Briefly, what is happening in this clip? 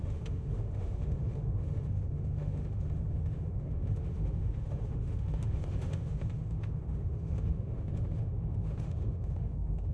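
Steady low rumble of a car driving over a rough unpaved dirt road, heard from inside the cabin, with a few light knocks now and then.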